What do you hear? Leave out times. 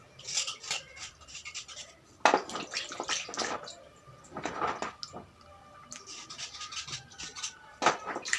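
Hands sloshing and rubbing pieces of slate stone in a basin of cloudy water: irregular splashes and drips.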